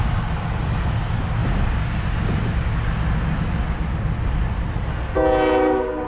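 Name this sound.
train horn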